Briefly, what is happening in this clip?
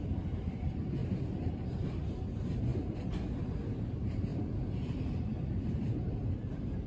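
Intermodal freight train's container wagons rolling past, a steady rumble of steel wheels on rail with faint high wheel squeals now and then.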